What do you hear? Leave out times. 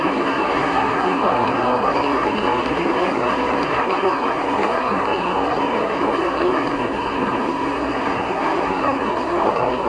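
Model train running on its track, heard from a camera riding on one of the coaches.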